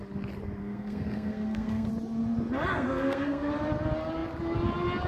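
Kawasaki Ninja motorcycle engine revving, its pitch climbing slowly, with a sharp throttle blip about three seconds in, after which the revs keep rising.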